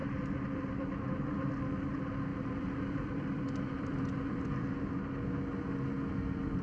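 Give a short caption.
Begode EXN electric unicycle cruising: the hub motor gives a steady whine over the tyre's rolling rumble on asphalt.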